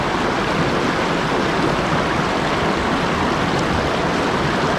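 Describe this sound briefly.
Steady rush of flowing water, even and continuous.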